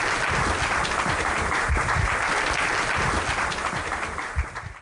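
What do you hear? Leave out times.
Audience applauding.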